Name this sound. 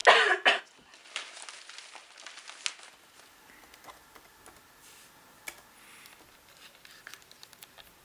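cough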